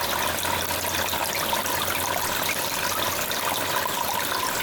Steinbach, babbling brook, WLD
Germany, 18 July